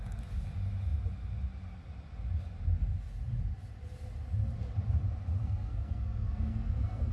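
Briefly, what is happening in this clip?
Tram running along the line.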